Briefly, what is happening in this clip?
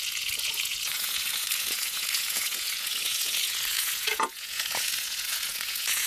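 Tied beef tenderloin roll frying in a pan: a sizzle that starts faint and grows steadily louder and brighter.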